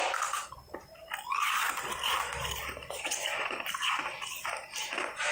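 Carbonated ice being bitten and chewed: a close run of soft, quick crunches as the porous ice breaks up in the mouth.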